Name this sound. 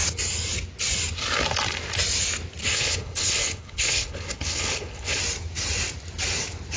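spray can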